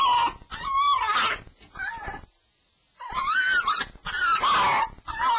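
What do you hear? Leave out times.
Staffordshire bull terrier crying in distress on its first night, with long bouts of high-pitched whining and howling cries that bend up and down in pitch.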